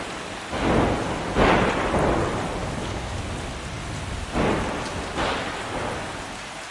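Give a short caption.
Steady rain with thunder: sharp cracks that roll off into rumbles come in groups.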